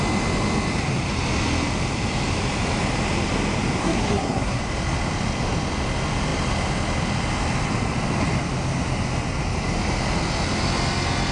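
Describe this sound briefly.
KTM 790 Duke's 799 cc parallel-twin engine accelerating hard.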